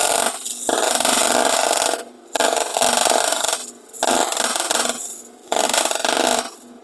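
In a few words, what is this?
MIG welder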